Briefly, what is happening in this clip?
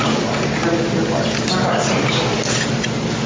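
Indistinct, low conversation among several people around a meeting table, over a steady low hum, with a few light clicks.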